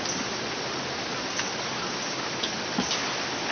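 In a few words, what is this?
bird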